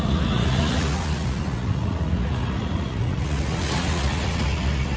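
Steady seaside ambience: wind and sea water with a low rumble underneath.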